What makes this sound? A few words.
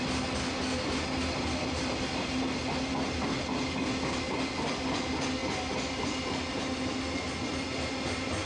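freight train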